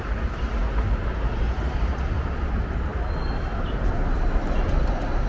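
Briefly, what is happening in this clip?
City street traffic heard from a bicycle riding along the road.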